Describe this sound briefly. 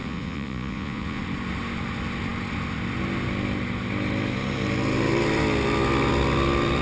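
Pit bike engine running under way on a dirt track, revving up and down.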